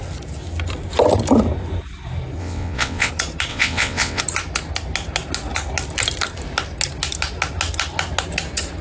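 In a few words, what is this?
hammer on clay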